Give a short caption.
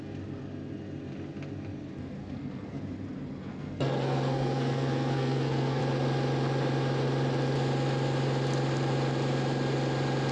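A vehicle engine running at a steady speed, heard in several abruptly cut stretches.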